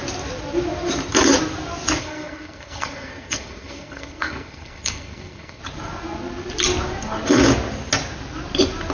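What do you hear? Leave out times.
Soft eating sounds: a man chewing and breaking pieces of pitha rice cake with his fingers, heard as scattered small clicks and mouth smacks.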